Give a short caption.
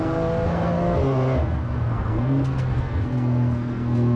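2022 Porsche 911 Turbo S's twin-turbo flat-six heard from inside the cabin under hard acceleration, its pitch climbing through each gear and dropping back at the upshift several times, between stretches of steadier running.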